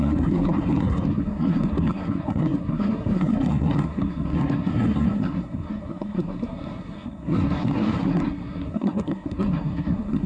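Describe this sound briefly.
Snowboard sliding fast over packed snow, heard through a camera mounted on the board: a loud steady rumble of the base on the snow with many small knocks from bumps, mixed with wind on the microphone.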